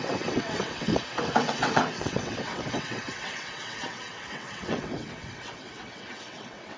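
Narrow-gauge steam locomotive Welsh Pony hissing steam as it moves slowly off along the track, with a few light clicks; the hiss fades steadily as it draws away.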